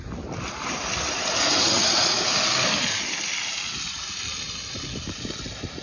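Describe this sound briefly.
Toyota RAV4 hybrid passing along a muddy track.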